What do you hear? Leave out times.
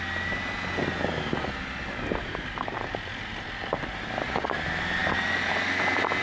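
Jeep Wrangler Rubicon 4xe plug-in hybrid driving slowly over a snowy, rutted track and coming closer, with a steady drivetrain hum and a wavering whine.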